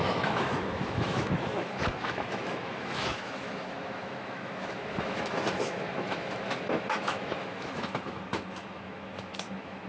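Rustling handling noise with scattered clicks and knocks over a steady low hum, two louder knocks coming about two seconds in and about six and a half seconds in.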